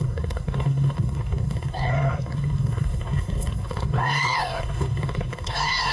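Persian chinchilla shorthair cat meowing three times, about two seconds apart: short high-pitched meows, the first falling in pitch, the last two rising and falling and louder.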